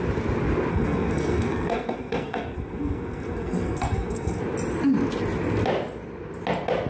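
Rice grains of bamboo dum biryani rustling out of a bamboo tube onto a steel plate, with several sharp knocks as the tube is tapped against the plate to shake the rice loose.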